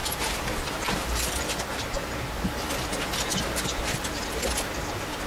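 Plastic Lego pieces clicking and rattling as they are picked through and handled on a wooden table: faint scattered clicks, with a sharper one near the end.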